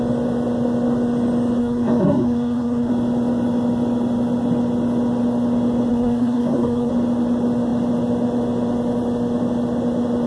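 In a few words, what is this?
hum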